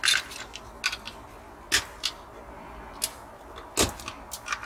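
Irregular sharp clicks and taps of a tool and small parts of a diecast toy car being worked apart, about one a second, the loudest about four seconds in.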